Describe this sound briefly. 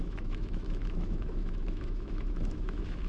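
Goodyear Connector 700c x 50 mm gravel tyres rolling over a loose gravel road: a steady rumble and crunch, dotted with many small ticks of stones.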